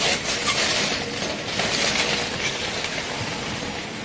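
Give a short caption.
Heavy demolition machinery breaking up a house.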